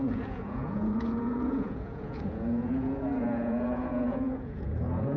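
Cattle mooing: a run of long, low moos, each about a second, one after another, with a louder moo starting near the end.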